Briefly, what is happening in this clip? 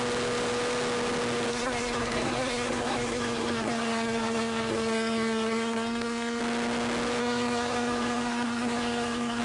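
Electric motor and propeller of a Durafly Tidewater RC seaplane running at a steady in-flight throttle, heard loud from the onboard camera with a hiss of rushing air.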